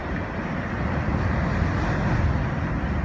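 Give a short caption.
Rough sea surf breaking and washing over breakwater rocks, with strong wind buffeting the microphone as a low rumble.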